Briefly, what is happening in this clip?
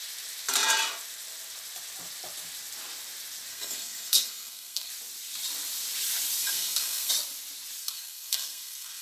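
Chicken giblets sizzling in hot oil in a metal wok while being stir-fried.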